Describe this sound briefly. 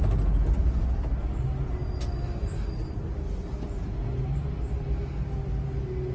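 Scania multi-axle coach's engine running under way, heard from inside the driver's cabin.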